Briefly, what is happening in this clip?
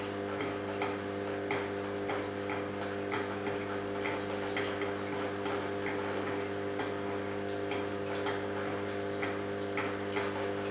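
Aquarium pump running with a steady hum and rapid, irregular light ticking.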